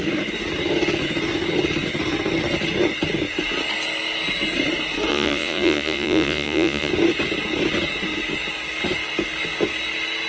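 White electric hand mixer running steadily with its beaters in a thick cream cheese batter. It is switched off about ten seconds in and winds down, then briefly whines up again and winds down near the end.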